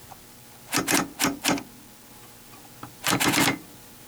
Sound effects > Objects / House appliances
A foley recording of a vintage typewriter close to the microphone. Various typewriter sounds including typing, dings and roller mechanism.
Una grabación de foley de una máquina de escribir vintage a distancia cercana del micrófono. Sonidos de escritura, campana y mecanismo de rollo.